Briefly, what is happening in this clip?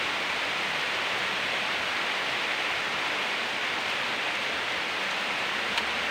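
Steady rain falling, an even hiss of drops with no pauses.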